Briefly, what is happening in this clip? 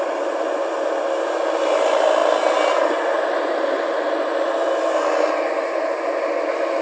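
JCB JS140 tracked excavator running steadily as it digs and lifts mud: diesel engine under load with hydraulic whir.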